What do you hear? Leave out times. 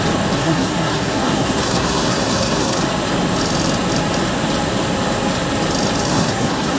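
Homemade permanent-magnet generator rig built from an e-rickshaw motor running steadily at speed, a constant mechanical whirr with several fixed pitches, and a high hiss that cuts in and out.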